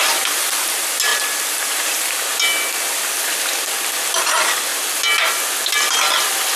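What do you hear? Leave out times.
Vegetable pakoras deep-frying in hot oil in a metal pot: a steady sizzle.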